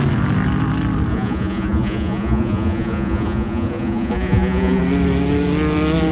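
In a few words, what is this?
race car engine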